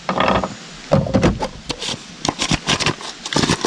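A black plastic hand grinder used to crush boilies and pellets being handled: a string of short clicks and knocks as its toothed halves are knocked together, turned and opened.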